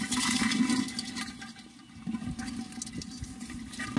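Live mud crabs scrabbling in a plastic tub, their shells and legs giving a few sharp clicks and scrapes against it, over a rushing noise that fades after about a second and a half.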